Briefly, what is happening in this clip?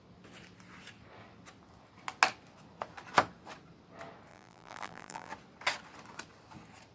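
Thick, paint-coated pages of a Dylusions A4 art journal being turned by hand: scattered paper rustles, flaps and light taps.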